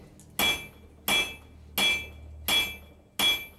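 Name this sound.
blacksmith hammer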